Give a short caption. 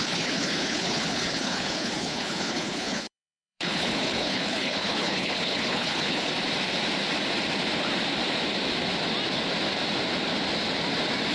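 Ocean surf breaking on a sandy beach, a steady wash of noise.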